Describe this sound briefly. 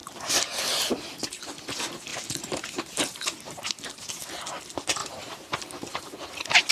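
Close-up eating sounds of people eating rice with their hands: irregular wet lip-smacking and chewing.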